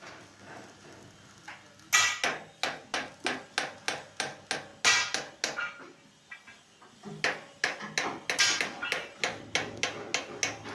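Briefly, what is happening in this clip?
Hammer tapping a small punch into a thin polished steel sheet, tracing dotted decorative lines for a truck panel.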